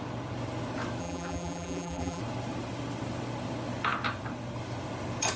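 Sliced onions sautéing in a nonstick pan with a quiet sizzle over a steady low hum. A short clatter of kitchenware about three and a half seconds in and a single sharp clink about a second and a half later.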